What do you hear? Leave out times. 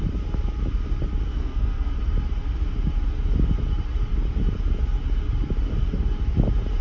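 Steady low rumble of wind and the cruise ship moving through the sea.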